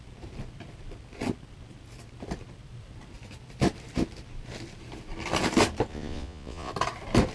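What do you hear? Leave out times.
A cardboard toy box being handled and opened by hand: scattered taps and knocks.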